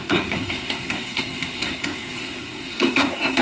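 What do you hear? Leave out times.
Metal spatula scraping and tapping on a flat tawa as frying cashew patties are turned over, in several short bursts, over a faint sizzle of the patties cooking in a little oil.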